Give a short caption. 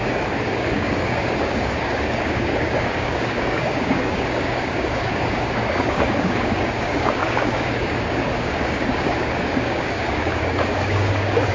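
Shallow creek running fast over rocks in a riffle: a steady rush and babble of water.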